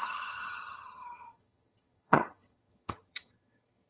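A man's long breathy sigh, about a second and a half, near the start; later two short sharp clicks.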